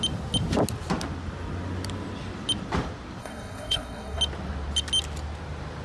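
Car wash code keypad giving a short high beep with each key pressed: a dozen or so beeps, several in quick pairs. A car engine idles with a low steady hum underneath, and there is one sharp knock about half a second in.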